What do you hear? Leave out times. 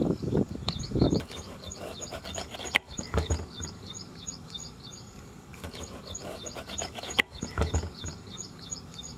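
Kitchen knife cutting and scraping bell pepper on a wooden chopping board: scattered sharp knocks of the blade and rasping strokes as diced pieces are pushed across the board. Insects chirp in a fast, steady repeating pattern throughout.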